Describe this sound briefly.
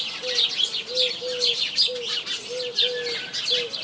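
Small birds chirping and singing in a dense chorus of rapid short high chirps.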